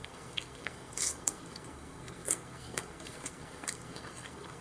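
A person chewing a mouthful of burrito, with faint wet mouth clicks and smacks scattered through it.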